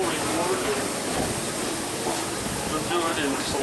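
Steady rushing hiss under indistinct voices, with a short spoken word at the very end.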